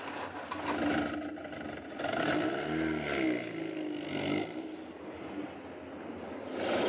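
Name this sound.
car engine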